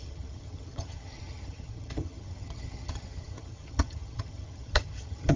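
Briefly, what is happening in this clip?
Panini Prizm basketball trading cards being flipped through by hand, one card at a time, giving irregular light clicks and flicks as each card slides off the stack.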